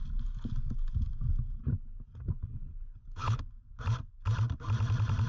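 Airsoft automatic rifle firing on full auto: three short bursts and then one longer burst of about a second, each a rapid run of clacks. Before it, rustling and footfalls through forest undergrowth.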